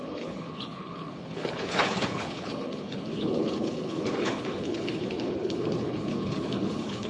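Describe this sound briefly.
Small kayak trailer being pushed by hand over the street and concrete driveway: its wheels rumble on the pavement, with scattered clicks and knocks.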